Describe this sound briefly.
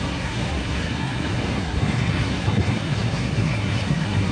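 Loaded open box freight wagons rolling along the track, their wheels rumbling steadily and clattering over rail joints and pointwork, with a few louder thumps.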